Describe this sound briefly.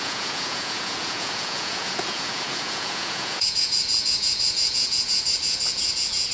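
Insects shrilling in a loud, fast, evenly pulsing chorus, typical of a summer field.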